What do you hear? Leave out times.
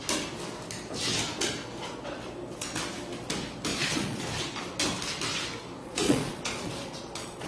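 Two dogs play-wrestling on a hardwood floor: scuffling, bumps and claws scrabbling on the wood in short, irregular bursts.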